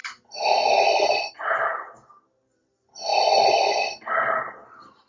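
Darth Vader-style mechanical respirator breathing: two full breaths about three seconds apart, each a hissing in-breath followed by a shorter out-breath. A couple of faint clicks come just before the first breath.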